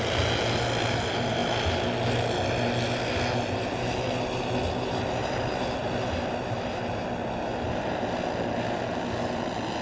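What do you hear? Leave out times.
Twelve 10 cc OS model engines of a 1:10 scale Dornier Do X RC flying boat running together in flight, a steady multi-engine propeller drone.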